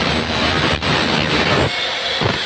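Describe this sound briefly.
Electric miter saw's toothed blade cutting straight through a square aluminium section.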